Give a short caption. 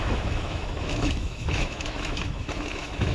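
Mountain bike ridden fast down a dirt singletrack: wind rushing over the microphone and tyres rolling on packed dirt.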